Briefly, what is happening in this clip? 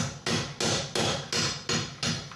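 Blacksmith's hand hammer striking the hot iron socket of a needle bodkin arrowhead on the anvil's edge, rolling it up into a socket shape.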